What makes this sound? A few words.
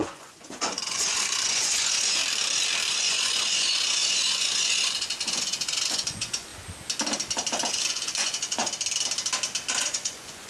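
ratchet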